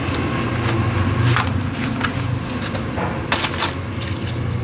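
Cardboard pieces being handled on a table: light rustling with a few sharp taps and knocks, one about one and a half seconds in and two close together near the end, over a low steady hum.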